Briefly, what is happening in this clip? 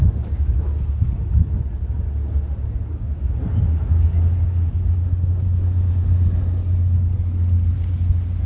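Steady low drone of a boat's engine heard from aboard, with wind buffeting the microphone.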